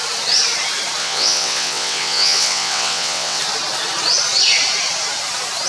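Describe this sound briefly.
A bird calling.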